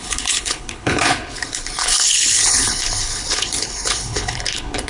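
Small plastic bag of diamond-painting drills crinkling and rustling, with scattered light clicks, as the drills are emptied into a storage pot. A denser rustling hiss runs from about two seconds in for a little over a second.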